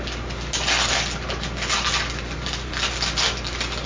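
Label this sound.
wrapping paper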